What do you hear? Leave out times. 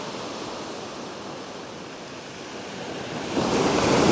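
Sea waves breaking and washing up a sand-and-shingle beach.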